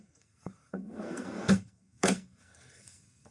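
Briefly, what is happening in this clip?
Plywood drawer sliding in and out on metal drawer runners.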